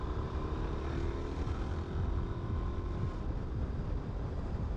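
Suzuki DRZ400SM single-cylinder engine running steadily at cruising speed, mixed with steady wind rush on the microphone.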